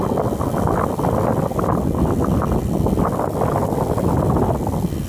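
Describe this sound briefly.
Wind buffeting the microphone of a camera on a moving touring bicycle.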